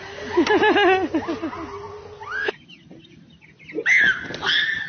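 Poultry calls: a long held note that breaks into a fast warbling run about half a second in and stops suddenly. After a short lull, a few brief high squawks follow.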